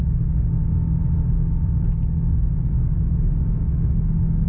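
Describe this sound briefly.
Airbus A350-900 cabin noise while taxiing, its Rolls-Royce Trent XWB engines heard from inside the cabin: a steady low rumble with a strong steady hum and a faint higher tone above it.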